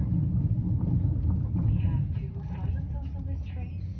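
Low, steady rumble of a moving passenger train heard from inside the carriage, with faint voices underneath.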